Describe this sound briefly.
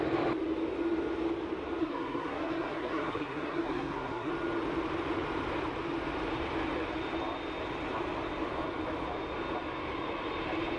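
Airliner turbofan engines running at taxi power, a steady rushing whine with a constant low hum.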